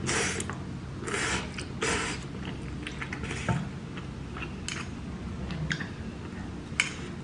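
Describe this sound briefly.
Metal fork and spoon clinking and scraping against a nonstick saucepan in short, scattered clicks.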